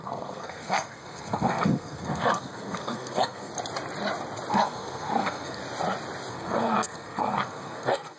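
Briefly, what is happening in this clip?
Two beagle-like hounds play-fighting, giving many short, irregular vocal noises, with a few sharp louder ones.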